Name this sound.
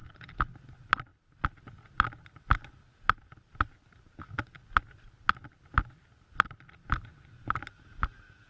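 footsteps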